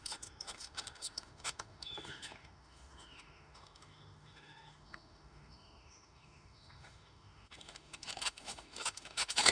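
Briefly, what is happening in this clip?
Scattered clicks, snaps and scrapes of a 2002 Subaru Outback's plastic fuel pump hanger assembly being pried apart with a screwdriver.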